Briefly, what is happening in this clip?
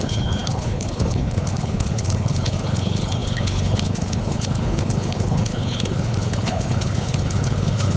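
Motorcycle engines running steadily with wind noise, over the quick clatter of running bulls' hooves on the tarmac road, with people's voices in the mix.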